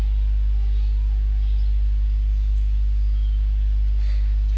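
Loud, steady electrical mains hum from the recording chain, with a faint voice wavering quietly underneath.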